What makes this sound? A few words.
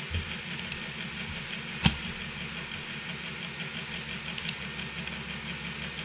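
mouse click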